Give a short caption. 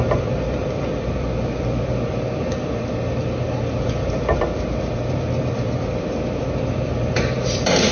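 A flathead screwdriver unscrewing the ground screw in a Robot Coupe R2 food processor base.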